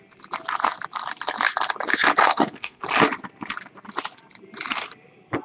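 Foil wrapper of a Bowman Chrome baseball card pack crinkling and crackling as it is torn open by hand. A dense run of rustling peaks about halfway through, and a shorter burst comes near the end.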